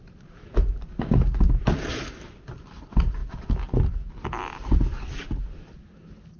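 Black leather Dr Martens Mary Jane shoes being handled and set down on a wooden floor: several dull thumps and knocks from their thick soles over a few seconds, with two short rustles of tissue paper.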